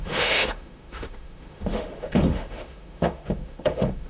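A metal fold-out stove tray sliding and scraping out of a wooden cabinet, then a string of knocks and clatters of metal and wood as it is set up.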